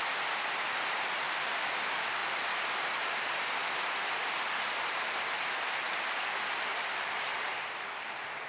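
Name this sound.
crowd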